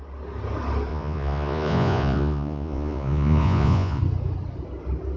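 A motor vehicle engine running, growing louder and fading, loudest about two seconds in and again near four seconds.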